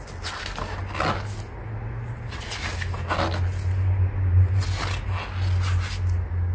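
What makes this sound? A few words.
book pages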